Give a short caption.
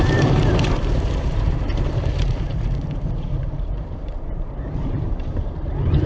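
Traxxas X-Maxx RC monster truck driving over gravel.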